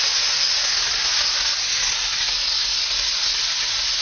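Handheld angle grinder running steadily with a high whine, its disc grinding the dusty face of clay cladding bricks.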